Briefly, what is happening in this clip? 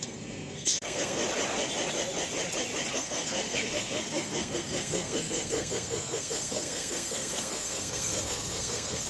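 Oxy-fuel gas welding torch flame hissing steadily while it brazes a copper earth plate with a filler rod.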